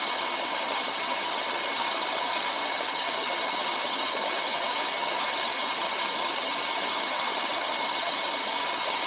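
Vacuum cleaner running steadily with an even whine, left on to suck yellow jackets into the soapy water in its tank.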